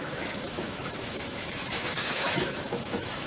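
White wool yarn being wound by hand around a plastic pompom template: faint rubbing and swishing of the threads drawn over the disc, a little louder about two seconds in.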